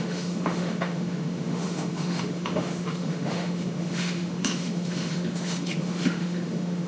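Metal fork tapping and scraping in a ceramic bowl of macaroni and cheese: a scattering of light clicks, the sharpest about four seconds in, over a faint steady hum.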